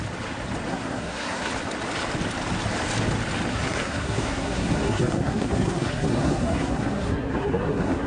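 Wind buffeting the microphone over the rush and splash of choppy water around a boat, getting somewhat louder about halfway through.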